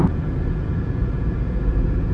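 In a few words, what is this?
car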